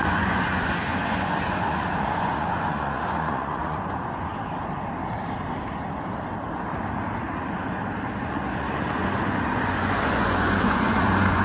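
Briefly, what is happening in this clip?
Road traffic on a multi-lane street: cars and trucks passing, their engine hum and tyre rush swelling and fading several times.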